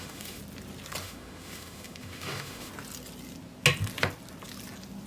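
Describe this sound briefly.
Spatula stirring a wet, shaggy bread dough in a glass bowl: sticky squelching and scraping, with a few sharp knocks of the spatula against the glass.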